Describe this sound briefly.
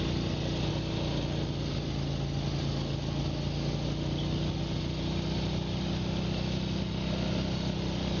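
Single-cylinder ATV engine running at a steady pitch while riding, with a steady rushing noise of wind and tyres above it.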